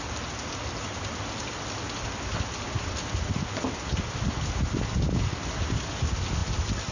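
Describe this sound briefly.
Heavy rain falling steadily in a severe thunderstorm.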